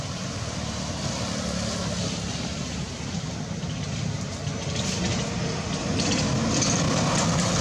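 Steady low engine rumble of a motor vehicle, growing louder over the last few seconds.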